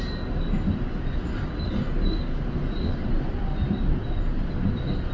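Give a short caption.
Cabin noise of a moving Mitsubishi Crystal Mover rubber-tyred people-mover train: a steady low rumble with a faint high-pitched whine.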